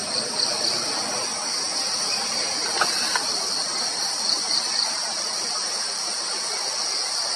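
Steady high-pitched chorus of forest insects, crickets or cicadas, droning without a break. Two short sharp snaps stand out about two and a half seconds in.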